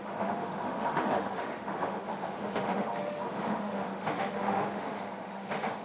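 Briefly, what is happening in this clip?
JR Kyushu 305-series electric train running, heard from inside the motor car: a steady rumble of wheels on rail with a steady hum, broken by irregular clacks over rail joints.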